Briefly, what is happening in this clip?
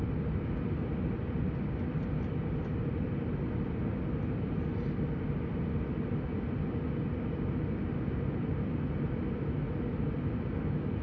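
Steady cabin noise of an airliner in flight, heard from inside the cabin: a constant low rush of engine and airflow.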